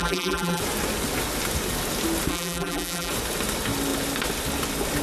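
Corned beef hash of diced potatoes, corned beef and onion frying in a pan on a camping gas stove, a steady soft sizzle. A single sharp click about four and a half seconds in.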